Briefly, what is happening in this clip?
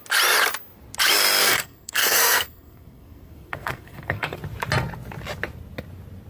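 Milwaukee M18 Fuel cordless impact driver hammering on a car's lug nut in short bursts.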